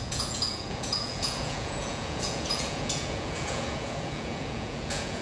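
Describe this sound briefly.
Steady, loud low rumble of running machinery, with scattered light clicks and clinks.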